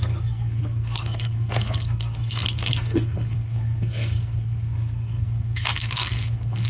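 Cat chewing and tearing at blades of cat grass: a run of short, irregular crunches, the loudest cluster about six seconds in, over a steady low hum.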